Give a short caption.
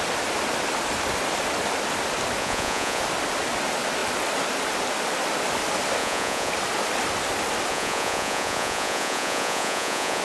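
Fast, shallow river water rushing over stones in a broken, streamy run, a steady wash of noise.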